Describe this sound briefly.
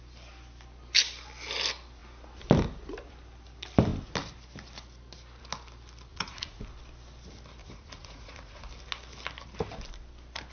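Thick fluffy green slime being stirred in a clear plastic tub with a plastic fork: irregular sticky squishing and tearing sounds, with the fork clicking and scraping against the tub and a few louder knocks. The slime is thickening and starting to pull away from the sides of the tub.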